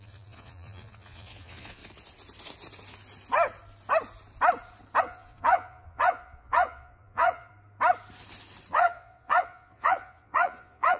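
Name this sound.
dog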